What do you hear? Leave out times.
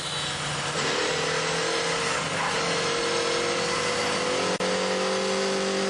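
Onboard sound of a Honda CBR Fireblade's inline-four engine at speed on a race track, its revs climbing and falling as it accelerates and shifts gear, over steady wind rush.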